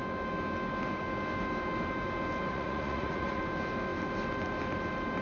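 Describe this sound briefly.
The Silja Symphony cruise ferry's engines and machinery running steadily as the ship leaves the quay: a constant rumble with a steady multi-tone whine over it.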